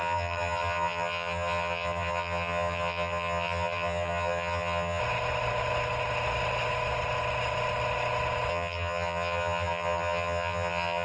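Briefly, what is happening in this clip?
Honda CBR1000RR Fireblade's inline-four engine running under way on the road, with heavy wind and tyre rush on the microphone.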